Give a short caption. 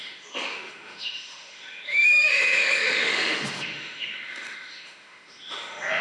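Whinnying animal calls.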